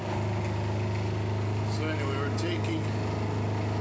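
Loud, steady low machine hum with an even drone of overtones.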